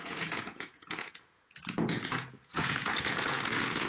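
A handful of plastic ballpoint pens rattling and clattering together as they are rummaged close to the microphone, in loud bursts, the longest over the last two seconds.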